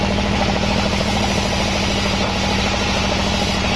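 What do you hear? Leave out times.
Band sawmill running steadily while its blade cuts wadang wood into boards: a constant machine hum with an even, hissing saw noise over it.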